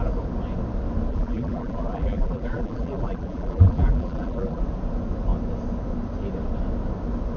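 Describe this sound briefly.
Steady low rumble of road and engine noise inside a moving car as it gathers speed.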